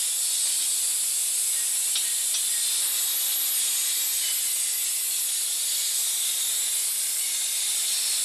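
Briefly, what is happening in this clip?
CNC air plasma torch cutting through metal plate: a loud, steady hiss with a thin high whine over it, starting abruptly as the arc strikes.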